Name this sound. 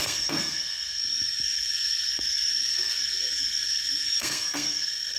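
paintball gun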